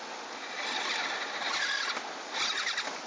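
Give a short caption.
Electric drive motor and geartrain of a Radio Shack Off Roader RC crawler converted to hobby-grade parts, whining under load as it crawls up a boulder.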